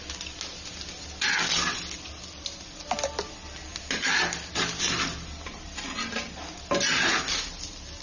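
A spoon stirring and scraping fried rice in a hot clay pot, three brief scraping strokes a few seconds apart, with small clicks between and a light sizzle underneath.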